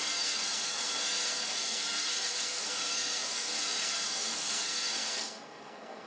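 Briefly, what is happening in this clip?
Rossi TC205 AC/DC inverter TIG welder's AC arc on aluminium: two brief sputters as it tries to strike.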